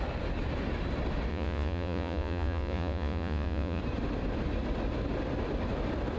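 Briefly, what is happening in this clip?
Freight train cars rolling past at speed: a steady noise of steel wheels on rail from a long string of loaded hoppers, boxcars and tank cars.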